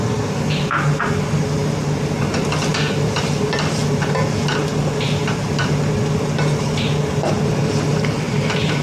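Wooden spatula stirring and scraping chicken curry masala in a hot nonstick pot, with irregular scrapes and taps and a couple of sharper knocks, over a light sizzle as the chicken is fried down with yogurt (bhunai). A steady low hum runs underneath.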